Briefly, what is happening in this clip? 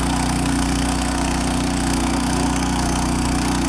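Portable band sawmill's small engine running steadily as the band blade saws lengthwise through a log.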